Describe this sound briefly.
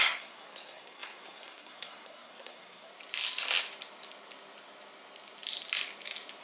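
Plastic wrapping on a sausage crinkling and rustling as hands handle it. The sound comes in several short, loud bursts, with small clicks and taps between them.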